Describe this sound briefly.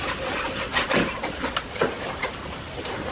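Cardboard egg trays and plastic sheeting being handled and pressed into place, giving irregular light taps, rustles and crackles.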